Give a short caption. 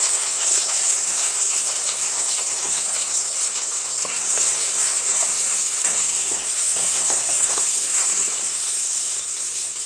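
Wet tomato, green chilli, garlic and ginger paste sizzling loudly in hot mustard oil in a kadai, with a few knocks of the spatula as it is stirred.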